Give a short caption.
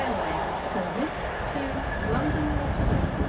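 Class 37 diesel locomotive with its English Electric V12 engine hauling a test train, approaching and passing at speed. A low engine drone grows louder.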